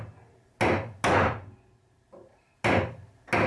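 Hammer tapping a nail punch to sink a nail head that has come through the face of a cabinet door below the surface, ready for filler: six sharp strikes at uneven gaps.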